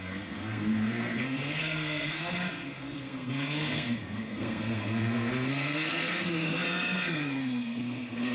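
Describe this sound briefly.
Go-kart engine buzzing as the kart runs a cone slalom.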